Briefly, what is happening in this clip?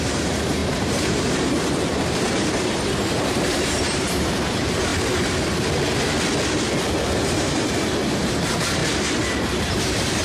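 Freight train of covered hopper cars rolling past close by: a steady, loud rush of steel wheels on rail with the clickety-clack of wheels over rail joints.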